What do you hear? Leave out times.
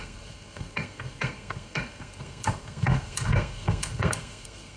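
Irregular metal clicks and clunks.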